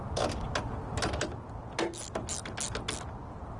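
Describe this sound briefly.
A ratchet wrench clicking in short irregular runs as a 13/16 spark plug socket on an extension tightens a new Champion J19LM spark plug into a Briggs and Stratton 6.5 hp lawn mower engine.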